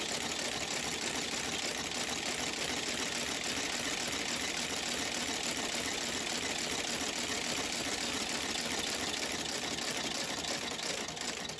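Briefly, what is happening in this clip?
Industrial cast-iron sole-stitching machine stitching a leather boot outsole.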